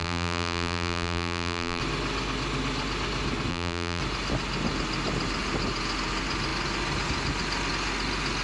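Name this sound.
tractor engine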